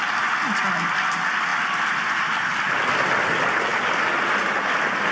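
Audience applauding: a dense, steady clapping from a large crowd.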